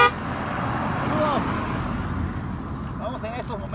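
A car horn gives one short, friendly toot just after the start, from a passing driver greeting people at the roadside. The hiss of the car's tyres and engine on the road follows as it goes by.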